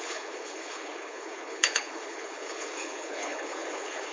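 Steady background noise of a busy bus stand with passing traffic, broken by one sharp double clink a little under two seconds in.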